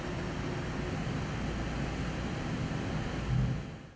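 Steady machine-shop background noise: an even hiss like fans and ventilation running, with a faint low hum.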